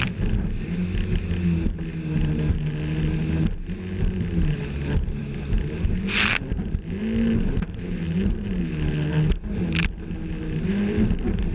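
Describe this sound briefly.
Yamaha jet ski engine running hard at speed, its pitch rising and falling again and again as the throttle and the craft's load change over the waves, with rushing water and spray. Several sharp slaps come at irregular intervals as the hull hits the chop.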